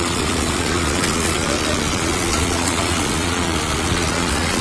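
Floodwater rushing steadily across a road, a continuous rush of water.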